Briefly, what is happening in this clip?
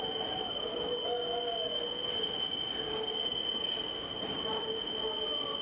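Passenger train's steel wheels squealing on the rails inside a tunnel, several steady high-pitched squeal tones over the constant rumble of the cars.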